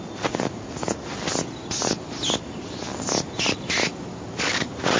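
Irregular short, sharp clicks, roughly two a second, with thin high chirps falling in pitch among them.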